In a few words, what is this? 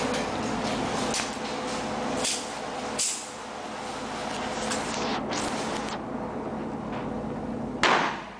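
revolver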